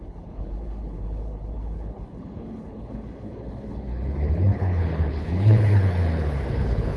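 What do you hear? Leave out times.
Ford Focus ST225's turbocharged five-cylinder engine with an aftermarket exhaust, revved in a series of quick blips that rise and fall in pitch. Between bursts it settles to a lower, steadier run.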